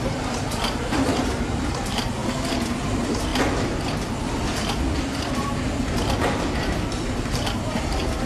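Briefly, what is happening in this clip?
Pneumatic pad printing machine cycling as it prints shoe insoles.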